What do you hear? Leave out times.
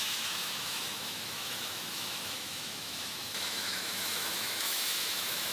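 Steady, loud hiss of factory machinery and ventilation. Its tone and level shift abruptly a few times.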